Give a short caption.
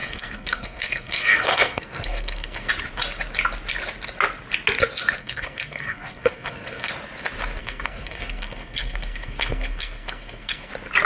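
Close-miked mouth sounds of eating ghugni, a spiced yellow pea curry, by hand: wet chewing and smacking in a quick, irregular run of short sharp clicks.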